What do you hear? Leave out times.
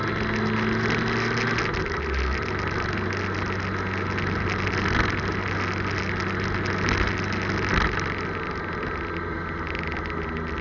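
Motorcycle engine under heavy low wind rumble, pulling away from a standstill and accelerating up through the gears.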